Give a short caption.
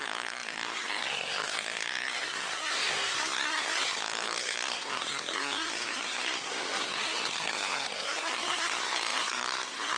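Motocross motorcycle engines revving hard as bikes ride past close by, the engine pitch rising and falling with the throttle.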